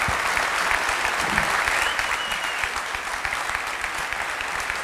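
Audience applauding, a dense run of hand claps that eases off slightly toward the end.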